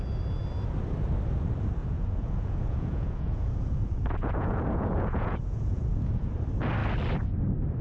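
Airflow buffeting the microphone of a paraglider in flight: a steady low rumbling rush. It swells into two louder gusts, about four seconds in and again about six and a half seconds in.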